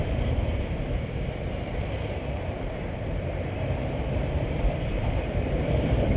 Tamsui, New Taipei City - Guandu Bridge
Guandu Bridge, Contact microphone fixed on the road surface of the bridge, Zoom H4n+Contact Mic.
New Taipei City, Taiwan